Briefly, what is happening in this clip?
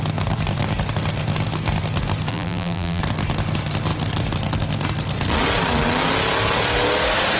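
Nitro-burning drag racing engines idling loudly with a rapid, lumpy firing.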